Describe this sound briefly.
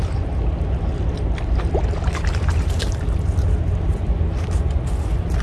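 A hooked bass splashing at the pond's surface as it is reeled in and lifted out onto the bank, in several short splashes, over a steady low rumble.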